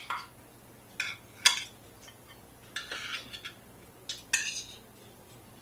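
Metal spoon and chopsticks clinking and tapping against stainless steel rice bowls while eating. About ten light, irregular clinks, with the sharpest one near the middle.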